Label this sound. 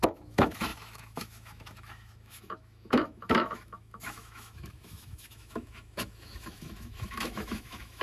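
angle grinder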